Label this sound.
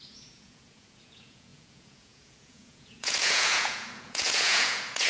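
rifle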